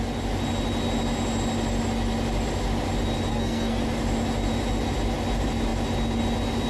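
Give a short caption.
Heavy diesel engine idling steadily.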